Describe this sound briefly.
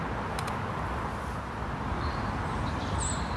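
Steady noise of road traffic on a main road, vehicles passing without a break.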